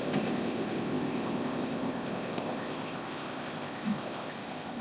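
An engine idling with a steady hum that stops about halfway through, at a single sharp click.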